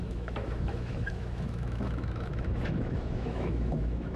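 A boat engine running with a steady low hum, with wind on the microphone and a few light clicks and knocks over it.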